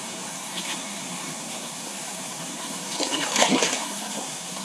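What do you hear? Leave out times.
Steady faint outdoor background hiss.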